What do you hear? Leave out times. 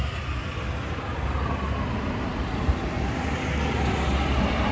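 Road traffic: a vehicle going by.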